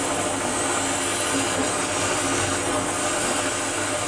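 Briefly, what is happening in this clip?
A gloved hand scrubs a rust-covered circular saw blade in a metal tray: rubbing strokes with scattered sharp scrapes and clicks.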